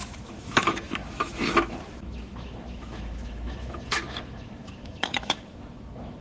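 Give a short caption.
Metal clicks and knocks from an electric fan motor being taken apart by hand, its aluminium housing and shaft parts tapping together.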